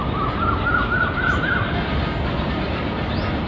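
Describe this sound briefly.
Birds chirping and calling over steady outdoor background noise.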